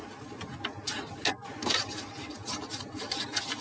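A bone folder being run along folds in card to sharpen the creases, giving faint rubbing and scraping, with one sharp click about one and a half seconds in and a few lighter ticks.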